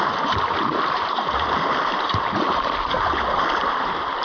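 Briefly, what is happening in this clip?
Shallow river current rippling and gurgling around the hull of a kayak being paddled upstream, with many small paddle splashes over a steady water noise.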